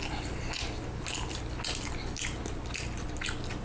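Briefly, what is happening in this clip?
A person chewing and eating food close to the microphone, with many small wet mouth clicks.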